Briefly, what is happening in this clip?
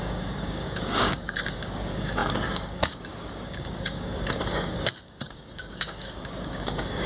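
Snap-off craft knife with a sharp-angled blade cutting through paper: a run of irregular sharp ticks and short scratches as the blade is drawn along the outlines in small strokes.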